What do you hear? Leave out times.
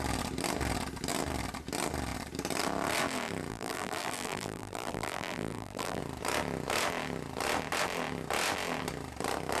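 Royal Enfield Interceptor 650's parallel-twin engine running through a pair of aftermarket fish-tail exhausts.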